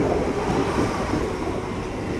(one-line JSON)
{"title": "Maintenon, France - Maintenon station", "date": "2016-12-27 11:23:00", "description": "People are discussing on the platform, one gives explanations about how he made his christmas gift hidden, as it was so much uggly. The train to Paris arrives and a few time later, leaves the platform.", "latitude": "48.59", "longitude": "1.59", "altitude": "122", "timezone": "GMT+1"}